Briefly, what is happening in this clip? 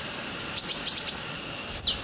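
Small birds calling.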